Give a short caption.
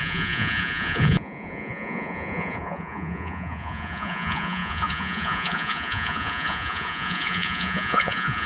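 Underwater sound picked up on a dive camera: muffled water noise with gurgling and a few scrapes and knocks, broken by sudden cuts.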